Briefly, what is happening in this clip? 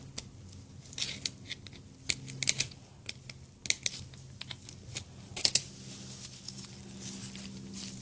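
Scattered sharp metal clicks and light scrapes of a flat-blade screwdriver working a coiled retaining spring off the clutch dog of an outboard gearcase prop shaft, unwinding it to free the pin that holds the clutch dog. A faint low hum runs underneath.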